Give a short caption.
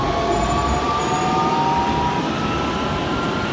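Bombardier Talent 2 electric multiple unit pulling out of the station, its traction motors whining in several tones that rise steadily in pitch as it gathers speed, over a steady rumble of wheels on rail.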